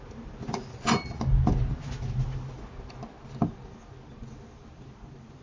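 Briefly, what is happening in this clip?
Scattered clicks and knocks of metal pliers and a hot metal ball against a plastic toy and a small metal tray as the toy comes apart.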